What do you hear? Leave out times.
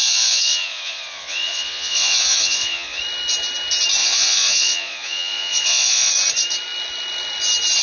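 A small cordless power tool cutting through wire fencing: a steady high motor whine that sags in pitch each time it bites.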